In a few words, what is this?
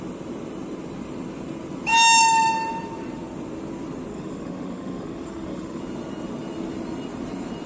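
train horn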